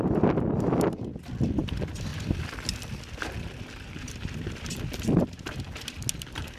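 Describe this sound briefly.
Mountain bike being ridden over slickrock and rocky dirt trail.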